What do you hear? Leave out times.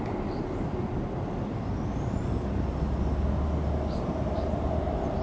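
San Diego Trolley light-rail train (Siemens SD-100 cars) pulling out and accelerating.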